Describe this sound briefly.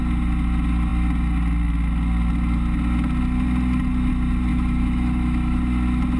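DLE 30 single-cylinder two-stroke gasoline engine of an RC Beaver floatplane running steadily, heard from an onboard camera.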